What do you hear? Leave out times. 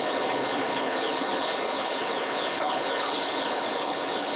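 Scattered light metallic clicks and knocks from hand work fitting a motorcycle's cast-iron stand, with birds chirping in the background.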